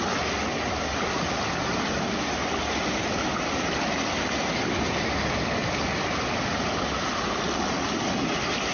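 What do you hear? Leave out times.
Sea surf surging and washing over shoreline granite rocks, a steady rush of water.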